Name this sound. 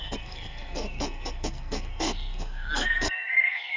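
animals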